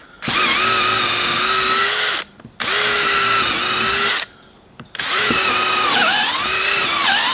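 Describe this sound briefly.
Handheld power drill boring mounting holes for an anchor drum winch through a boat's fiberglass bow deck.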